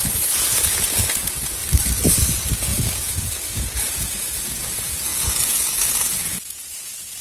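Food sizzling and crackling on a charcoal grill: a steady hiss with scattered pops and low bumps, quieter from about six and a half seconds in.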